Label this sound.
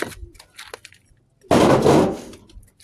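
pigeon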